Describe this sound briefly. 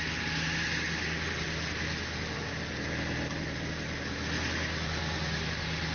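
Ford F-550 tow truck's engine running at a steady raised idle, set to about 1200 rpm for working the bed and winch.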